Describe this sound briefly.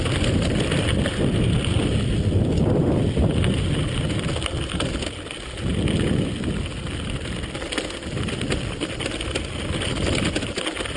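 Mountain bike running fast downhill over a loose gravel and stone track: a steady rumble of tyres on the stones, with many short clicks and knocks from the bike rattling over the rough surface, and wind buffeting the microphone.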